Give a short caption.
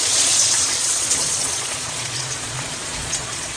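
Battered rohu fish pieces deep-frying in hot cooking oil in a kadai.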